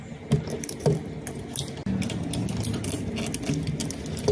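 Clicks and light rattles of an old speaker's circuit board and its wire leads being handled by hand: a dozen or so sharp ticks, irregularly spaced, the loudest a little under two seconds in.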